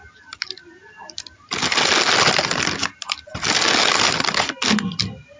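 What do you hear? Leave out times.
Ridged potato chips being handled, crinkling and crunching in three bursts, with scattered light clicks in between as chips are laid on rolled-out dough.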